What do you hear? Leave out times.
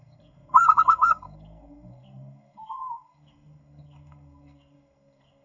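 Zebra dove (perkutut) singing.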